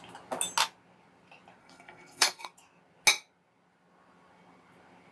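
Metal knife and cutlery clinking against a plate while cutting into a steamed kabocha squash: about five sharp clinks in the first three and a half seconds, the last two the loudest.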